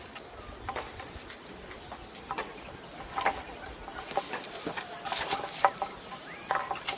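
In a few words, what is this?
rooster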